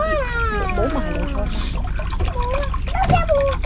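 Water being poured from a plastic bottle into a stainless steel pot, a trickling splash that builds in the second half, with voices talking over it.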